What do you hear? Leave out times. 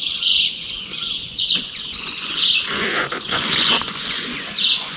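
Insects calling in a steady high trill.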